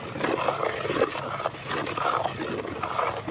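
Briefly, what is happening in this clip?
Wooden stick stirring fertilizer solution in an enamel bucket: irregular sloshing of the water with scrapes and knocks of the stick against the bucket, mixing the fertilizer so it dissolves.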